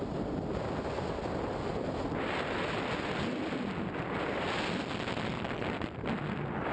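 Wind rushing over the microphone of a pilot-mounted camera during a paraglider flight, a steady roar of air that grows stronger and brighter about two seconds in.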